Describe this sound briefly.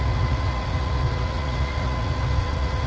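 Steady, unbroken drone of vehicle engines running, with a constant whine on top.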